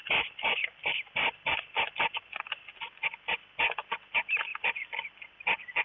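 Hedgehogs in mating season, snorting rapidly in short, noisy huffs, about four a second. This is courtship snorting, made mostly by the female as the pair circle each other.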